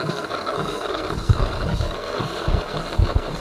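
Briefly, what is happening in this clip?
DeLonghi PrimaDonna Soul's LatteCrema system frothing milk into the cup.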